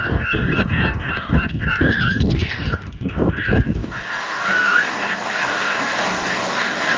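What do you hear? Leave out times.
A flock of geese calling, many honks overlapping.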